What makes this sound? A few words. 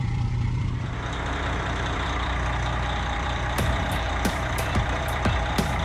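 diesel engine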